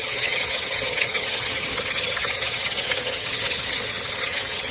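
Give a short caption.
Pan of spinach cooking in its liquid on a portable burner, simmering with a steady sizzle.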